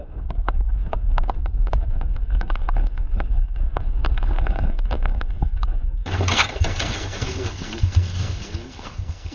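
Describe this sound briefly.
Handling and movement noise from a camera strapped to a beagle's harness.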